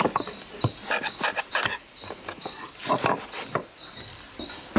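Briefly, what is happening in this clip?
A hatchet chopping through meat and bone on a wooden cutting board, in repeated sharp knocks at an uneven pace. Crickets chirp steadily in the background.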